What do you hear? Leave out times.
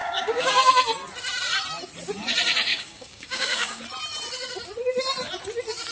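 A herd of goats bleating, many quavering calls overlapping one after another.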